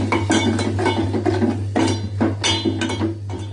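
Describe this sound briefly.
Green masala paste frying in oil in a hammered metal handi, stirred and scraped with a steel spoon.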